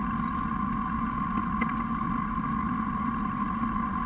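Engine of a rigid inflatable boat idling steadily at the quay, with a couple of faint knocks.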